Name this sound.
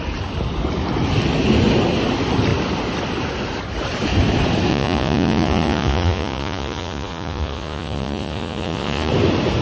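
ocean waves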